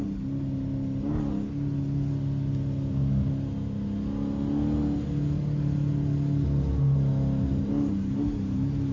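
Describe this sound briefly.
Dodge Challenger R/T's 5.7-litre HEMI V8 cruising steadily at low speed, heard from inside the cabin as a low, even engine drone with small throttle changes, over tyre noise on a wet road.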